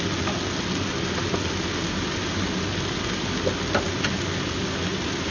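Sweet potato leaves sizzling in a hot wok: a steady hiss over a steady low hum, with a few light clicks, the clearest about four seconds in.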